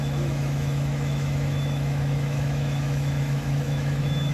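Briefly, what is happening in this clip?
An engine running steadily with a deep, even hum, with a faint high beep sounding on and off over it.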